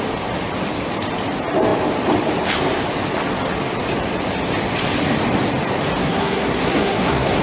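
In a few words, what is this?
room noise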